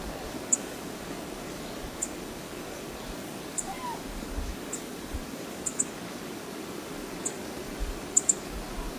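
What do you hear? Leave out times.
Steady rush of flowing river water.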